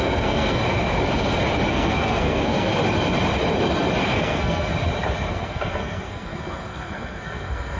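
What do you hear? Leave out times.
London Underground Central Line 1992 stock train accelerating away, its traction motors whining in several rising tones over wheel-on-rail rumble.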